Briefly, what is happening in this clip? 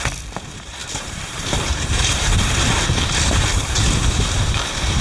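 Wind buffeting the microphone over the hiss of cross-country skis gliding on a groomed snow track.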